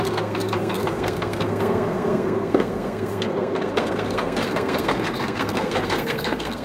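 Strapped-down motorcycle being rocked hard on a trailer deck: irregular knocks, creaks and rattles from the bike, tie-down straps and trailer, over a steady low hum.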